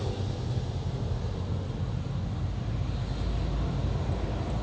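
A steady, even low engine drone, its speed not changing.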